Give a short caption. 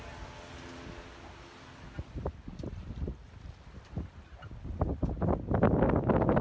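Wind buffeting the microphone aboard a sailing schooner, over water rushing past the hull.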